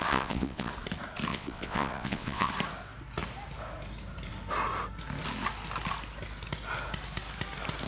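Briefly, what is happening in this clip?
Paintball markers firing: scattered sharp pops.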